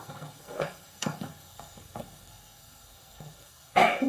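Light knocks and clinks of kitchen things being handled and set down, then a short, loud, sudden sound near the end.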